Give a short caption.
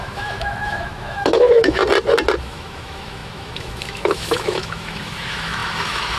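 Metal ladle clanking and scraping against a steel wok as pig ears are stirred.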